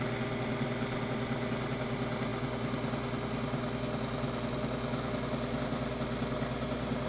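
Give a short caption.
Teletype Model 33 ASR running.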